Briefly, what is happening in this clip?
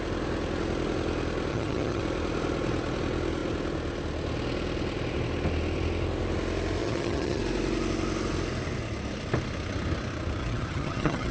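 Truck engine running as the truck drives slowly along a bumpy dirt track.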